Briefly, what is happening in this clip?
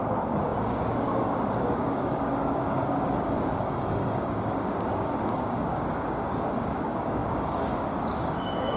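Locomotive approaching slowly in the distance: a steady low rumble with no build in loudness.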